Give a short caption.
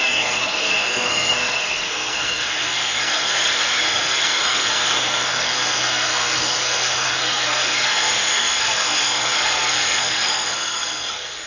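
Angle grinder with an abrasive cut-off disc cutting a knife blank out of steel plate.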